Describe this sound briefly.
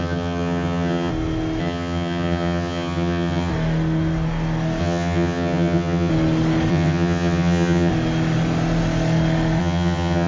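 Yamaha 115 outboard running steadily at cruising speed, a loud even drone, with water and spray rushing along the hull.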